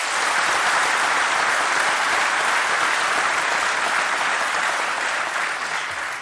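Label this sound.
applause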